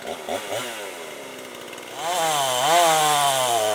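Chainsaw blipped a few times, then run at high speed from about two seconds in, its pitch dipping and rising about once a second as it cuts into a fallen tree trunk.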